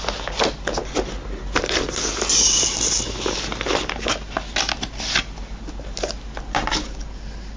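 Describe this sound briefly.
A clear plastic record sleeve crinkles and rustles as a vinyl picture disc is handled and slid into it, with a few sharp clicks and taps among the rustling.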